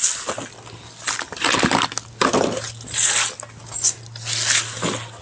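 Hands scooping damp leaves and vegetable peelings off a concrete floor and dropping them into a plastic compost bucket: irregular rustling and crunching.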